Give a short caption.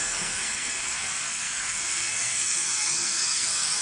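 Z-scale model train running along its track: a thin, high-pitched small-motor whine over a steady hiss, with a few light clicks.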